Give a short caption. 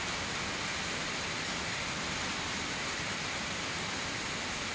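Heavy rain pouring steadily onto a paved courtyard and the surrounding leaves, a dense, even hiss.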